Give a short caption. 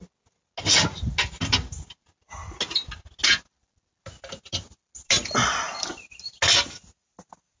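Hands working on car dashboard parts: scattered knocks, clicks and scraping of plastic trim and metal brackets.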